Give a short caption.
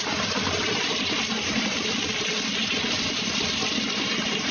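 Hot-spring water pouring from a spout in a concrete pool wall and splashing into the pool, a steady rush of running water.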